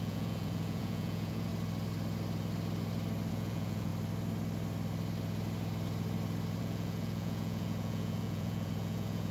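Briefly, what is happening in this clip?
Simplicity Broadmoor garden tractor's engine running at a steady speed as the tractor drives along, an even drone that does not change in pitch.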